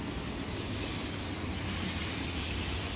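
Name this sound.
car engine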